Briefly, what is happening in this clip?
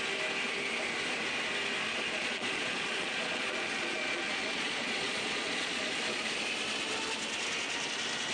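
Steam-powered circular sawmill running: the large circular saw blade spinning and the log carriage rattling along its track.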